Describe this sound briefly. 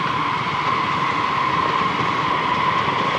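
Ridable live-steam miniature steam locomotive running on its track and hissing steam, with a steady high tone through the hiss. It grows gradually louder as the engine comes closer.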